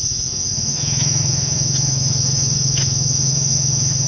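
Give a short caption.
Steady, high-pitched drone of an insect chorus, several even tones held without a break.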